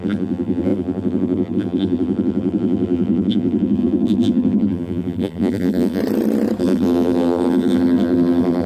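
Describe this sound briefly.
Honda EX5 four-stroke single-cylinder motorcycle engine running at low revs on a dirt track.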